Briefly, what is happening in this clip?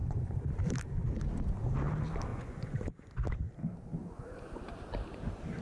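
River water sloshing and splashing around an action camera held at the surface, with heavy bumping and wind buffeting on the microphone.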